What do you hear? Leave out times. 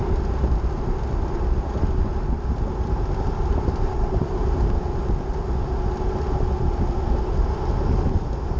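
Car driving steadily at highway speed on paved road: continuous engine and tyre noise with a deep rumble and a faint steady drone.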